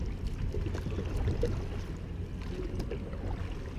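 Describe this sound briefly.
Wooden canoe paddles dipping and splashing as a group of passengers paddle a large canoe together, over a steady low rumble of wind on the microphone, with a few faint clicks.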